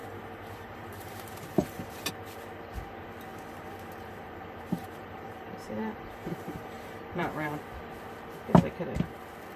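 Ceramic rolling pin knocking and rolling on a wooden cutting board as corn tortilla dough is rolled out: a few sharp knocks, the loudest about eight and a half seconds in, over a steady low hum.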